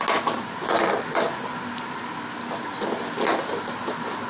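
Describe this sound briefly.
A kitten batting and pouncing on a toy whistle on a string across a wooden floor: irregular light taps and scrapes of paws and the toy on the floor.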